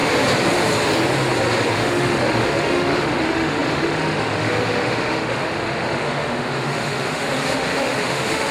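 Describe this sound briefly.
A pack of dirt late model race cars' V8 engines running hard around the oval, a loud continuous howl that swells and eases as the cars sweep past.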